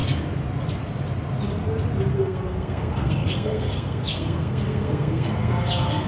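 Sparrows chirping: short, scattered chirps, with a cluster about halfway through and another near the end, over a steady low hum of background noise.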